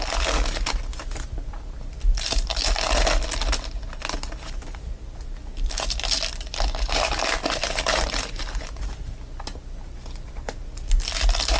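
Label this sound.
card pack wrapper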